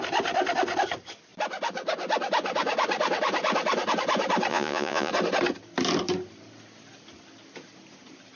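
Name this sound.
hand saw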